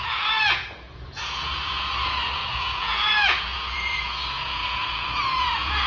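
Baby parrots begging for food: a steady, raspy chorus of chick cries with loud, downward-sliding calls breaking through it several times. There is a brief lull about a second in.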